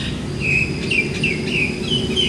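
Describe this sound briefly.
Outdoor ambience.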